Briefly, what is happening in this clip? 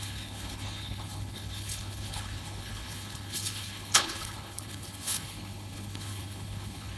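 Blister opening (deblistering) machine running: a steady motor hum with scattered clicks and light rattles as blister cards are fed through its rollers to push the capsules out of the aluminium-plastic packs.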